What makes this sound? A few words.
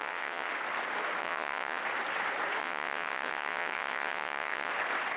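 applause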